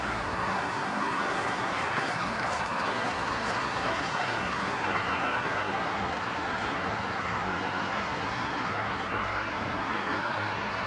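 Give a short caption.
Steady road-traffic noise.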